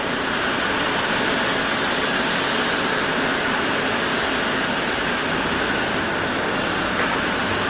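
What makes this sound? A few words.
jet airliner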